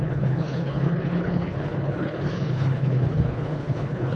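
A steady low background hum, with faint soft rustles over it.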